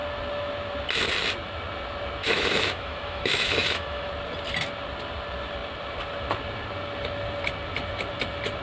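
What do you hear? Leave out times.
Homemade belt-driven power hammer run in two short test bursts.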